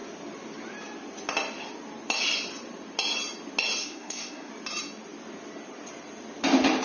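Metal slotted spoon scraping cooked onion and tomato out of a metal kadhai into a steel mixer jar: a series of short scrapes and clinks, then a louder clatter near the end.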